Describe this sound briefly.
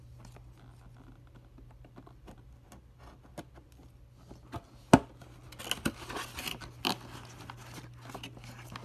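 Cardboard toy box being opened by hand.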